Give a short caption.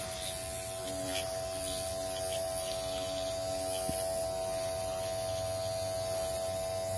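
Dr. Pen M8 electric microneedling pen buzzing steadily as its needle cartridge is worked over the skin of the face, a constant even-pitched motor hum.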